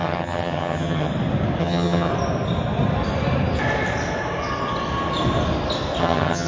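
Basketball gym ambience: voices, basketballs bouncing on the hardwood court, and many short high squeaks scattered throughout.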